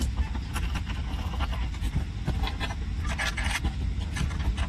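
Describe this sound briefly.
Small metal chains and hooks clinking and jangling as they are hooked between a wooden bed frame's leg braces and the floor tie-down hooks: faint, scattered light clicks.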